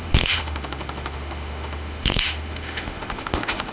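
Homemade spark-gap jammer discharging: a 6 V high-voltage step-up module, rated to 400,000 volts, arcs across a small wire bridge gap with two sharp snaps about two seconds apart, the second a short crackling burst. A fainter click follows near the end.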